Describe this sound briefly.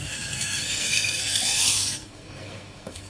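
Masutani VG10 Damascus nakiri blade being pushed along a wet whetstone in slow, long sharpening strokes, a gritty scraping rasp.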